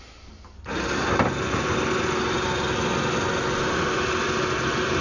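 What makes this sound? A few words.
electric winch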